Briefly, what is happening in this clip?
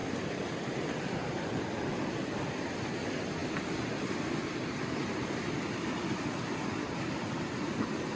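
Steady rush of a flowing mountain creek.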